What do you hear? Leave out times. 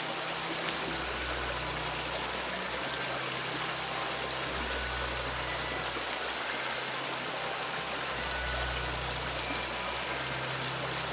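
A fast-flowing river rushing steadily over rocks.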